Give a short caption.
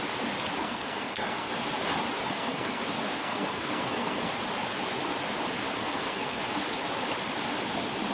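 Steady rush of a forest stream.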